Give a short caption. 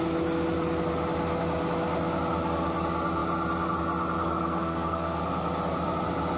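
Three-phase electric hammer mill with cyclone and 260C pellet mill running together, grinding alfalfa and pressing it into pellets: a loud, steady machine drone with a low hum and whining tones.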